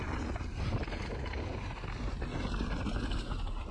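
Mountain bike rolling fast down a dirt singletrack: wind rushing over the handlebar-mounted camera's microphone, with the tyres on dirt and the bike rattling over small bumps.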